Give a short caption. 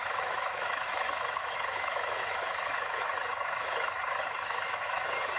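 Truck-mounted borewell drilling rig drilling into the ground.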